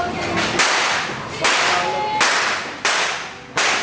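Firecrackers going off on New Year's Eve: five loud, sharp bangs about 0.7 seconds apart, each echoing off the street.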